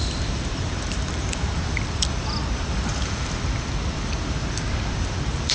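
Young macaques shelling and chewing peanuts: scattered small cracks and clicks of shells, one sharper crack near the end, over a low steady outdoor rumble.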